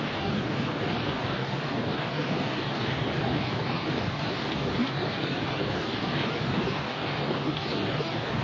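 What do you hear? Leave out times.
Virgin River flowing: a steady, unbroken rush of running water.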